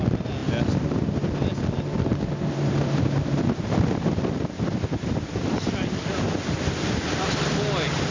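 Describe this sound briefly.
Rigid inflatable rescue boat underway: its engine running steadily under wind buffeting the microphone and water rushing past the hull, the engine note shifting a few times.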